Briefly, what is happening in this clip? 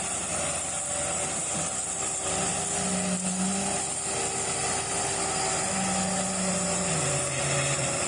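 Tractor diesel engines running steadily at low revs.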